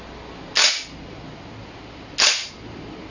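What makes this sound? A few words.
airsoft rifle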